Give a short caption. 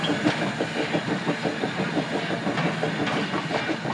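GWR steam railmotor No. 93 under steam, its rapid exhaust beats fading as it draws away.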